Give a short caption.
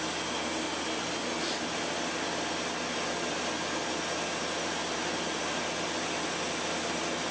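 Mazak 510C vertical machining center running.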